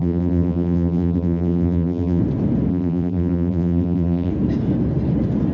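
Steady cabin noise of an Airbus A321 airliner in flight: an even, low roar of the jet engines and the rushing airflow, heard from a window seat.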